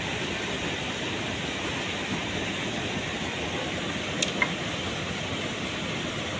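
Steady rushing outdoor noise, with two faint clicks about four and a half seconds in.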